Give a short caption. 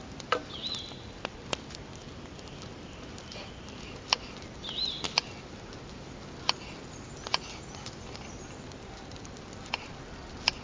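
Wood campfire crackling, with irregular sharp pops and snaps.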